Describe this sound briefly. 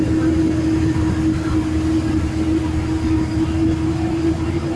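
Diesel bus running along a winding mountain road, heard from inside near the back.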